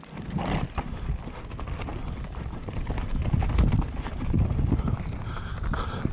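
Mountain bike riding fast down a rocky dirt trail: heavy wind noise on the action camera's microphone mixed with tyre rumble and rattling clicks from the bike over stones, getting louder about half a second in.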